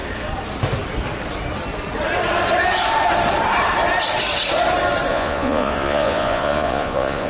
collab-20220510 PistesCanyelles Humans Birds Wind Complex
Urban Ambience Recording in collab with La Guineueta High School, Barcelona, April-May 2022. Using a Zoom H-1 Recorder.
Birds, Wind, Complex